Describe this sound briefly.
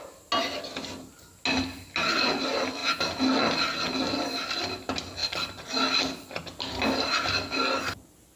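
Steel spoon scraping and stirring around a metal pan as semolina cooks in boiling water and thickens, in repeated strokes with short pauses.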